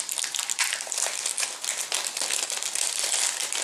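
A small model-kit parts packet crinkling and crackling as it is handled and opened to get a spring out, a steady run of quick, sharp crackles with one sharper snap about a second in.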